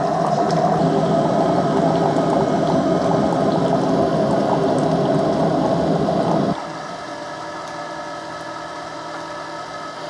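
Keurig K-Mini Plus single-serve coffee maker brewing: its water pump runs with a steady pitched hum as coffee streams into the mug, then cuts off suddenly about seven seconds in, leaving a fainter steady hum.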